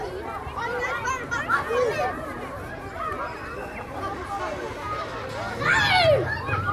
Kilburn Grange Park, Kilburn, London - Kilburn Grange Park playground
Kids playing after school.
19°C
16 km/hr 230
Greater London, England, United Kingdom, 30 March 2021